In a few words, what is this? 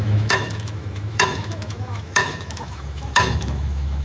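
sledgehammer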